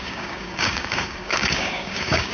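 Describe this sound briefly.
Irregular rustling and scuffing of footsteps through brush and grass, with scattered knocks and clicks from a handheld phone being handled.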